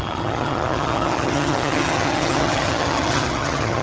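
Road traffic with a vehicle passing close by: a low engine hum swells to a peak about halfway through and fades, over steady traffic noise.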